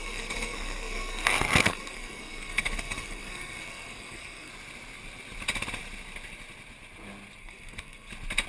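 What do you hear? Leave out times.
Racing kart engine running at speed on a wet track.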